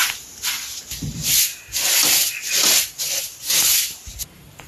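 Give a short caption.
Straw broom sweeping a carpeted floor.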